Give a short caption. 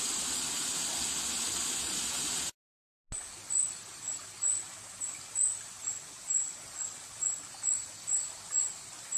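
Steady rushing of shallow floodwater flowing over a road, with a high, constant insect-like hiss above it. After a brief cut.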